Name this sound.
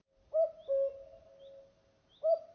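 cuckoo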